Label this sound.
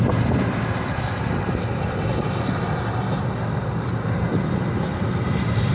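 combine harvester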